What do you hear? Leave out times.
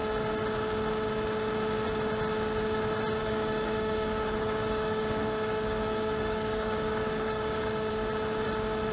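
Electric motor and propeller of an AXN Clouds Fly foam RC plane in flight, heard from its onboard camera as a steady whine over light wind rush.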